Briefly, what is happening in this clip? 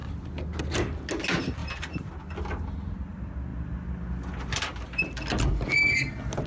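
Metal service-body compartment door being worked.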